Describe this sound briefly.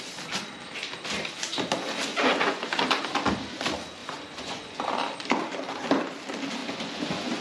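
Cardboard packaging being handled: irregular rustling, scraping and light knocks as an inner box is worked out of an outer carton.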